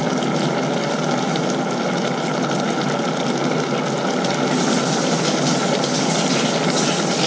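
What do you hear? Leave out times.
Steady hiss of a pot of mushroom curry simmering on the hob.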